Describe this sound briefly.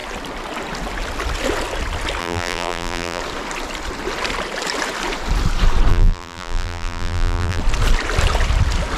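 Wind buffeting the microphone in irregular gusts.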